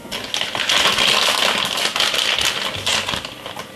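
Crinkling and rustling with many small clicks, as of light material being handled, starting about half a second in and dying away near the end.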